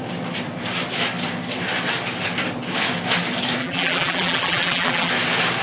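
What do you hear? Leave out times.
Packaging being handled: a clear plastic bag crinkling and rustling as it is pulled off an air rifle, with cardboard packing pieces knocking against the long shipping box.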